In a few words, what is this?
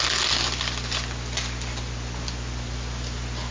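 paper wrapper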